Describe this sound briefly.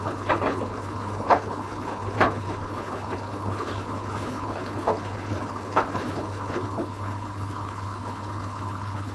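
Candy RapidO front-loading washing machine tumbling its drum during the first rinse. Water sloshes and splashes at irregular intervals as the wet laundry is lifted and dropped, over a steady low hum.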